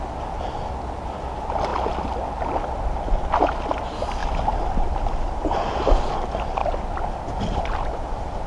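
A hooked trout splashing and swirling at the lake surface as it is played on a fly rod, several separate splashes over a steady low rumble.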